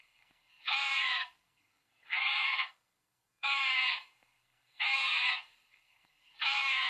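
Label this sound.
grebe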